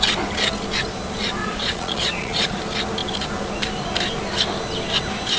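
Small kitchen knife peeling the skin off a raw potato held in the hand: faint quick scraping strokes, a few a second.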